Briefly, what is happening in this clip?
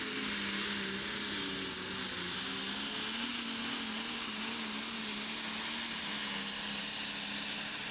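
Turbocharged diesel engine of a smoker-class pulling tractor running hard as it pulls the sled.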